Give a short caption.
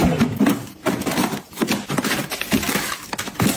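Dense, irregular clatter of groceries being handled and stacked into a refrigerator: glass bottles knocking and boxes and plastic packaging crinkling.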